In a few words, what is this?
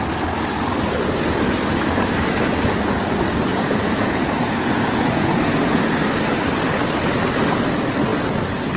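stream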